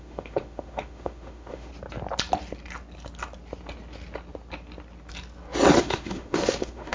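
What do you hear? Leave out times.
Close-miked eating sounds: a man chewing and biting through cheese-filled hamburger steak, kimchi and carbonara noodles, with a steady run of small wet mouth clicks.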